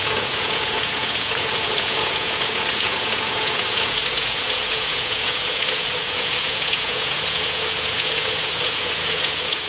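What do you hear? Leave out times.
Steady rain falling, with scattered drops ticking close by, over a faint steady hum.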